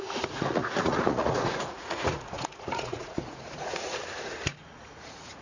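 Plastic packaging crackling and cardboard scraping as a folded Lectric XP 3.0 e-bike is pulled up out of its shipping box, with small knocks of handling. The noise drops off after a knock about three-quarters of the way through.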